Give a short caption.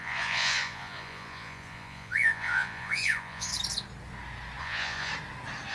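Male common blackbird singing: short phrases of whistled, gliding notes, with brief pauses between them.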